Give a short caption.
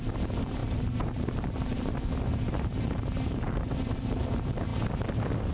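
DJI F550 hexacopter's electric motors and propellers droning steadily, heard up close from the GoPro mounted on it, with heavy wind buffeting on the microphone.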